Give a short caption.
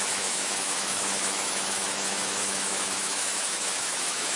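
Autogyro's engine and pusher propeller in flight under heavy wind rush over an outside-mounted camera.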